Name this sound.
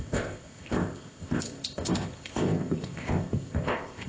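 footsteps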